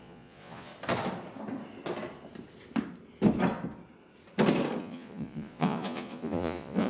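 A series of irregular knocks and bangs, about a dozen, some in quick clusters, each with a short ringing tail.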